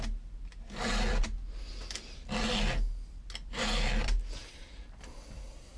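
A cloth rag rubbed over the hands in four strokes about a second and a half apart, then a fainter fifth.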